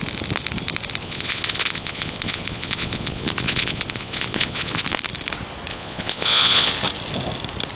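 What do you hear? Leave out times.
Wood campfire crackling.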